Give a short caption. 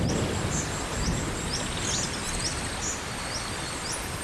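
Rain and thunderstorm ambience: a steady hiss of rain with low rolls of thunder.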